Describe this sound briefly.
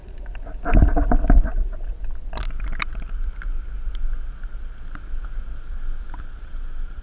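Muffled water sounds picked up by a camera held underwater beside a swimming snorkeler. A faint steady hum runs underneath, broken by a handful of short, louder splashy bursts.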